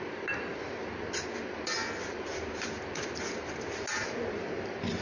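Steel spoon clinking and scraping against a stainless steel bowl while stirring semolina and curd into a thick batter. There are about six sharp, uneven clinks, the loudest about half a second in.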